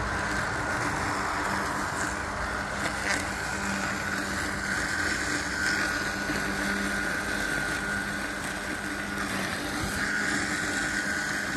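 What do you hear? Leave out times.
Mammotion LUBA 2 robotic lawn mower running as it drives through long grass cutting a strip: a steady, slightly wavering high motor whine over a lower hum.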